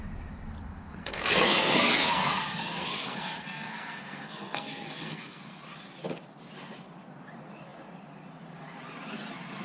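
Arrma Talion 6S brushless electric RC truck taking off at full throttle about a second in, its motor and tyres on grass and dirt loud at first, then fading as it drives away.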